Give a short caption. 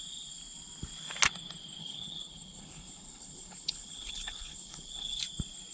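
Insects chirping in a steady repeating pattern over a continuous high whine.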